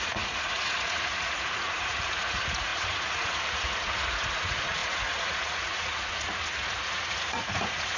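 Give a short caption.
Pork shoulder steaks sizzling in bubbling fat in a frying pan.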